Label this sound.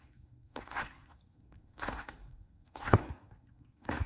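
slime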